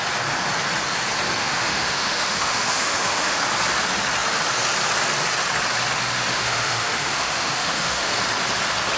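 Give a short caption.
Model trains running on a model railway layout: a steady whirr of small electric motors and wheels rolling on the rails.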